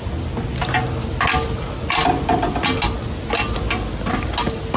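Footsteps on a leaf-strewn dirt path, a faint click or crunch about every two-thirds of a second at an easy walking pace, over a faint steady hum.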